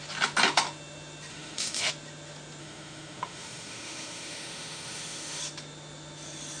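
Marker being drawn along the face of a wooden board, a steady scratchy rasp for about two seconds, after a few knocks and rustles as the board and marker are picked up.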